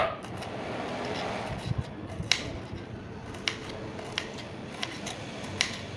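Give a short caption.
Serrated kitchen knife dicing bitter gourd on a wooden cutting board: quick, repeated taps of the blade striking the board.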